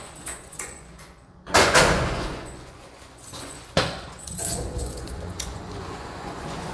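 A bunch of keys jangling at a metal-framed glass entrance door, with a loud bang as the door swings about one and a half seconds in and a sharper knock about two seconds later. A steady low rumble follows.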